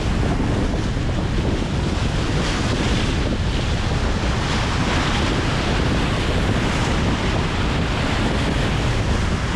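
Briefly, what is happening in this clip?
Strong wind buffeting the microphone with a steady low rumble, over choppy water slapping and splashing against a concrete shoreline wall.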